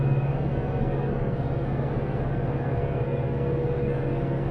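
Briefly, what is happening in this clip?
Branson 5520CH compact tractor's diesel engine running steadily while the tractor works along a ditch with a rotary cutter hitched.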